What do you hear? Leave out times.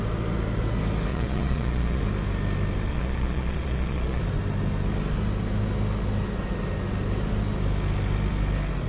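JCB telehandler's diesel engine running steadily under the work of its hydraulic boom as it lifts a bale and sets it down.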